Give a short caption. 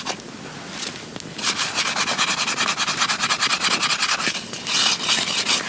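A camp plate being scrubbed clean by hand with snow, with rapid rubbing and scratching strokes. There are two long spells of fast scrubbing, with a few slower scrapes between them.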